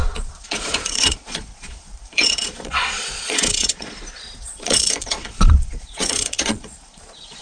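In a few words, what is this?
ratchet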